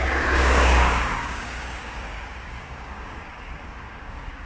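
A car passing on a wet road, its tyre hiss swelling to a peak about a second in and then fading away.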